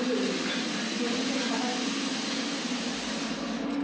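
Espresso machine steam wand hissing steadily, cutting in suddenly and fading out just before the end.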